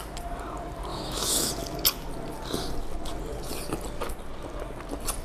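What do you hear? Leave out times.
Close-miked eating sounds: biting into and chewing a soft, broth-dipped wrapped food, with many sharp wet clicks and smacks from the mouth.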